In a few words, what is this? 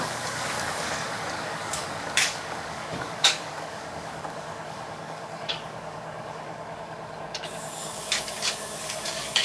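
band sawmill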